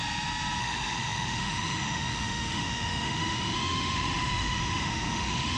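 FPV racing quadcopter's brushless motors and propellers whining steadily at cruising throttle, heard from the drone's own camera, with wind and prop-wash rumble on the microphone underneath.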